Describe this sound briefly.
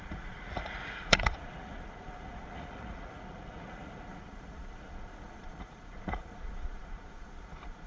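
Aprilia SR 125 scooter riding along at steady speed: its single-cylinder engine runs under a steady low rush of wind and road noise. Two sharp knocks cut through.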